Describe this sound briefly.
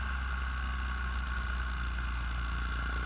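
Honda Grom motorcycles riding along in a group, engines running steadily under a continuous low rumble.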